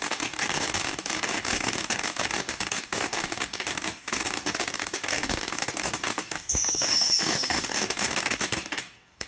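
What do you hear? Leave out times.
TNT Fireworks Iron Horse fountain burning, giving dense crackling over a spraying hiss.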